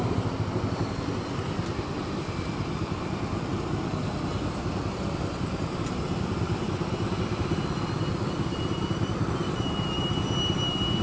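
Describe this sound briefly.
Motorcycle engine running as the bike rides along.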